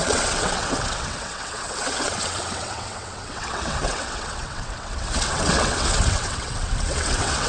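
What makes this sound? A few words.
lake waves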